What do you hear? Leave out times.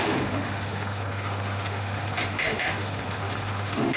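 A large pot of onion base gravy cooking on a high heat: a steady watery bubbling hiss over a low hum, with scattered sharp clinks and knocks of pots and utensils.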